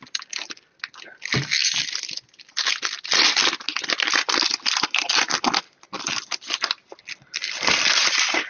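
Foil trading-card pack wrappers crinkling and tearing as packs are ripped open and handled by hand, in several bursts with short pauses between them.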